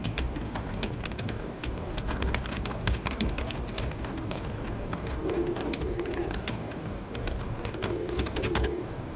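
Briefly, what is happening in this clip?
Typing on a full-size computer keyboard: a continuous, irregular run of key clicks, coming in quicker flurries and sparser stretches.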